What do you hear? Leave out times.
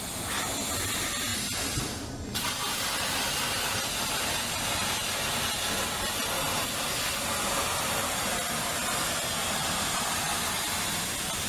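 Plasma torch of a CNC plasma cutting table with a Hypertherm power source, cutting sheet metal: a loud, steady hiss of the arc and cutting air.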